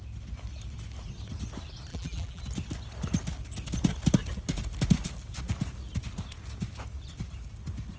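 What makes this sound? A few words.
horse hooves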